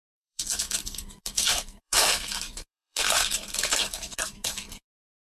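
Crinkling of a clear plastic card sleeve or holder handled in gloved hands, in about five short crackly bursts.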